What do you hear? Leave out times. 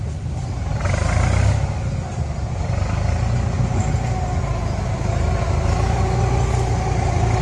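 Kubota tractor's diesel engine running as it drags a disc harrow over loose dirt, its loudness swelling and easing several times.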